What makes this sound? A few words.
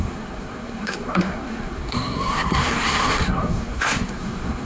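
impact wrench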